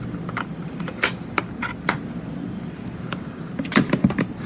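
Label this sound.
ink pad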